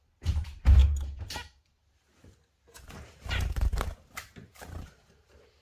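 Cage birds fluttering and landing on wooden perches: two bursts of wing flutter with dull thumps, the loudest about a second in and another around three and a half seconds, mixed with a few short chirps.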